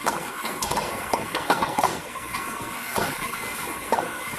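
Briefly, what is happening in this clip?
Popcorn popping in the kettle of a Paragon 4-ounce popcorn machine: a dense, irregular run of quick pops and clicks, with a thin steady tone underneath.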